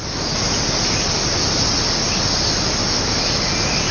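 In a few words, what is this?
insects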